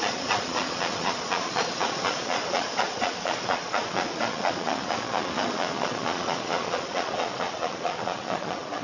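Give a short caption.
Ffestiniog Railway double Fairlie steam locomotive pulling away.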